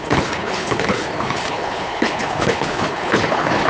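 Basketballs being dribbled on a concrete court, with irregular sharp bounces from more than one ball, mixed with running footsteps on the concrete.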